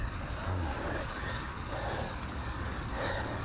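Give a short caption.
Mountain bike riding over a slippery, muddy trail: a steady rush of tyre and wind noise.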